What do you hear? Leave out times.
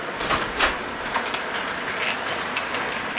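Model train running along its track: a steady rolling rumble of wheels and motor.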